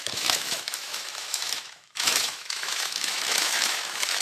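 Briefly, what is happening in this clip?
Packing paper crinkling and rustling as it is pulled out of a cardboard shipping box and crumpled.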